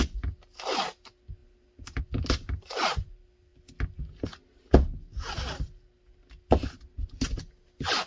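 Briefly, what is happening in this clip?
Blue painter's tape being pulled off in strips and pressed and rubbed down onto a gun mold: a quick run of short ripping and rasping noises with light knocks from the hands.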